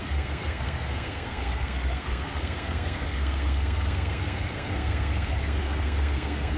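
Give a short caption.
Brook water running over rocks and small cascades: a steady rushing hiss.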